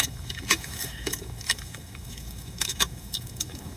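Orange plastic spoon tapping and scraping in a clear plastic acai bowl: scattered light clicks, with one sharp click just under a second in, over a low steady rumble.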